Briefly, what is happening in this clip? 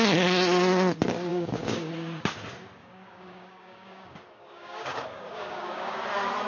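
Audi S1 RX quattro rallycross cars with 600 hp turbocharged four-cylinder engines accelerating hard past in several runs, engines revving up and dropping back through gear changes. A few sharp bangs from the anti-lag system and some tyre squeal.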